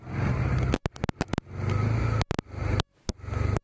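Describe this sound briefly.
Can-Am Commander side-by-side's V-twin engine running steadily under way on a snowy dirt track.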